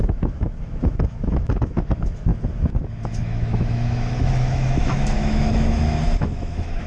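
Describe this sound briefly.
Toyota Yaris D-4D turbodiesel engine heard from inside the car as it laps a track. The engine note rises and drops in steps with the gear changes. Constant rattling and knocking comes from the stripped, roll-caged cabin.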